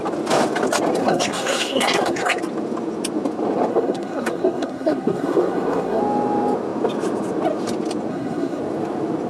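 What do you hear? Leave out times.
Scattered knocks and clunks as a blanket-wrapped grand piano is pushed and handled, over a steady background hum.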